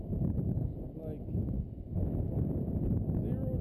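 Strong wind buffeting the camera microphone: a loud, gusting low rumble, with a faint voice coming through briefly about a second in and again near the end.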